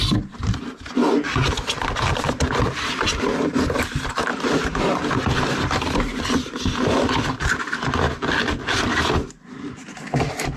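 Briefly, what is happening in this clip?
Cardboard packaging being handled: box flaps and inner cardboard trays scraping, rubbing and tapping in quick, irregular bursts as items are lifted out.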